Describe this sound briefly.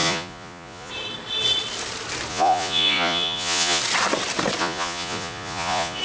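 Cookware being handled during unboxing: metal pans knocking against one another and the box.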